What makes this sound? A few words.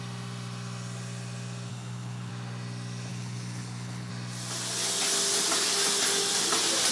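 milking machine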